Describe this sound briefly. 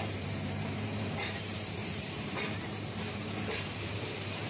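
Nilgiri Mountain Railway steam locomotive hissing steadily.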